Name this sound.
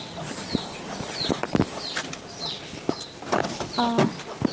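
bird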